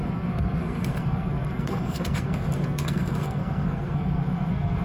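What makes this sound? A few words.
food on cutting board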